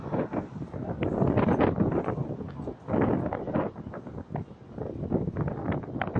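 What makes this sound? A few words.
wind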